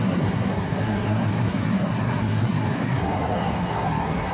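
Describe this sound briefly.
Steady motor-vehicle traffic noise with a low engine hum. A few sharp taps break through it.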